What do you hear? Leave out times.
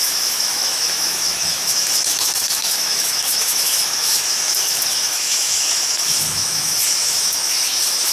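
Steady high-pitched insect chorus (crickets) droning without a break.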